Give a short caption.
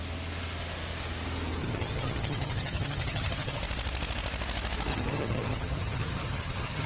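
A procession of farm tractors, among them a large green Fendt and a red tractor, driving past one after another, their diesel engines running steadily and loudly.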